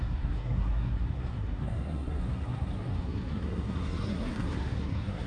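Steady street traffic noise, with motorbike engines running close by and a constant low rumble.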